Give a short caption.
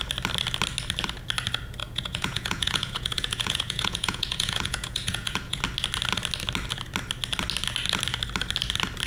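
Continuous typing on a Merisi Works Sessantacinque 65% custom mechanical keyboard: top-mounted, carbon fibre plate, no foam, lubed Cherry MX Black Hyperglide linear switches and CRP PBT keycaps. The key strikes come in a dense, steady stream, broken a few times by brief pauses.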